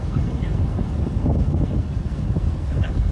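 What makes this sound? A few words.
wind noise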